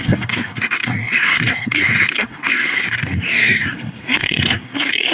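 African penguins braying: a run of harsh, hoarse honks, one after another, with a few short squeaky notes about three and a half seconds in.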